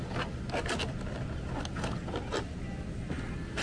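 Plastic clamshell cookie containers clicking and crackling as they are picked up and moved, four short sharp sounds over a steady low hum.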